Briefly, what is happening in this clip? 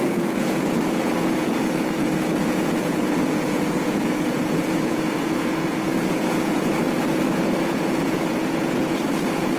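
Car engine and tyre noise heard from inside the cabin while cruising at a steady speed: a constant drone whose pitch shifts slightly a few times.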